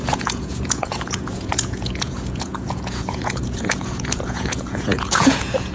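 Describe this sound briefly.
Pug licking a person's face right against the microphone.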